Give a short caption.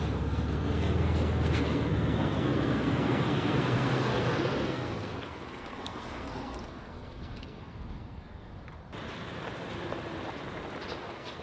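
An SUV towing a flatbed trailer loaded with a side-by-side drives past.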